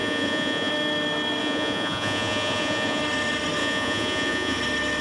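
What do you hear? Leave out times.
CNC engraving router's spindle running with a steady whine of several held tones while its small end mill cuts a shoe-sole mold pattern into a metal block.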